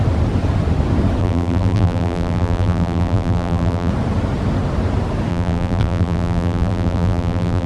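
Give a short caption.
Steady low rumbling background noise outdoors in woodland, with a few faint clicks and ticks.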